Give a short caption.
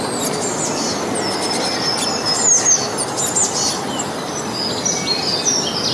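Small garden songbirds chirping and twittering, many short high calls overlapping, over a steady outdoor background hiss.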